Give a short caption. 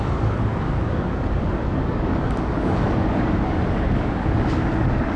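Road traffic on a wide city avenue: a steady wash of vehicle and engine noise.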